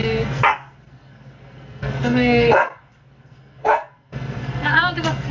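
Pet dogs whining and barking: a held whine, a rising whine about two seconds in, then a quick run of yips and whines near the end.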